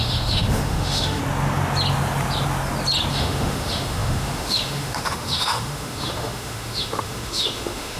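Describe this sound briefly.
Small birds chirping over and over in short, high calls.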